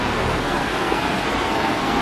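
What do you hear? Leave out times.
Steady rushing of a rocky mountain stream flowing over small cascades.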